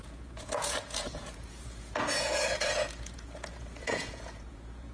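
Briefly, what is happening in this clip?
A metal fork beating three eggs in a ceramic bowl.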